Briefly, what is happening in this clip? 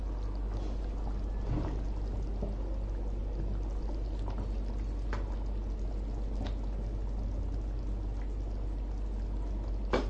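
Thick mutton gravy simmering in a steel pan, bubbling and plopping steadily over a low constant hum.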